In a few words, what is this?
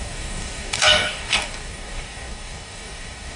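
can hit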